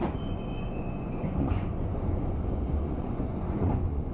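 JR West 201 series electric train running, heard from inside motor car MoHa 200-247: a steady rumble of wheels on rail, with a few knocks of wheels over rail joints, the loudest near the end. A faint high whine fades out about two seconds in.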